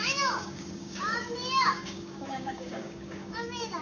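Long-tailed macaque calls: three bouts of high, child-like squealing coos, each rising then falling in pitch, near the start, in a longer run of several calls at about one to two seconds, and again near the end. A faint steady low hum runs underneath.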